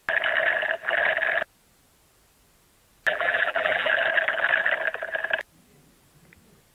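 Slurping, gulping drinking sounds in three bursts: two short ones about a second in, then a longer one from about three seconds to near the end.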